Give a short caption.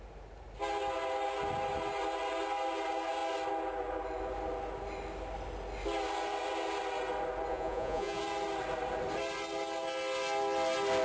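Freight locomotive blowing its multi-note air horn in two long blasts, the chord sliding lower as the locomotive passes.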